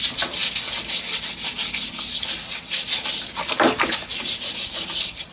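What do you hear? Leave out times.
Scrubbing brush scrubbing wet soap scum off the outer bowl of a Fisher & Paykel Smart Drive washing machine, in quick scratchy back-and-forth strokes.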